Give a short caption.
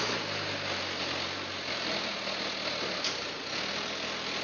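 Toyota 3.5 forklift engine running, its revs stepping up and down again and again while it handles bales with its bale clamp. A few sharp knocks come through now and then.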